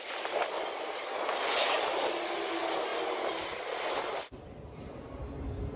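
Double-stack intermodal container train rolling past: a bright rushing noise of wheels on rail, with a steady tone coming in about halfway. About four and a half seconds in, the sound cuts abruptly to an autorack freight train rolling past with a deeper rumble and faint high-pitched wheel squeal.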